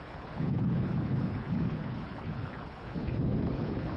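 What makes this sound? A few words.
thunderstorm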